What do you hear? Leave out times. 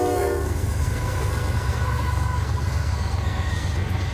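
CSX freight train passing close by: diesel locomotives rumbling and wheels running on the rails.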